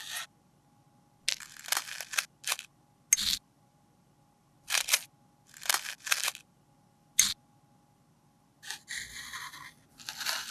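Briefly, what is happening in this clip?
Pressed powder highlighter being scored and scraped in its metal compact with a metal tool, in many short scratching strokes.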